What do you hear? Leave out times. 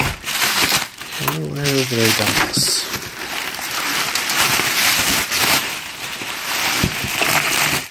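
Plastic bubble wrap crinkling and rustling as it is handled and pulled about inside a cardboard box, in bouts with short pauses.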